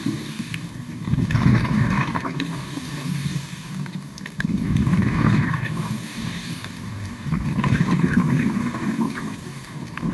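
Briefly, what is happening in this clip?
Scuba diver breathing through a regulator underwater.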